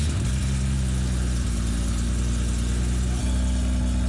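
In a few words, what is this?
car engine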